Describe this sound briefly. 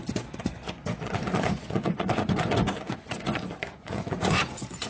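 A ring of keys jangling, with many irregular clicks and rattles against a door lock as the cabin door is unlocked.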